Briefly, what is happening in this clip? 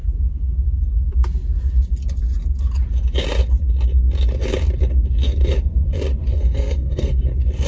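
Close-up chewing of a mouthful of crunchy salad.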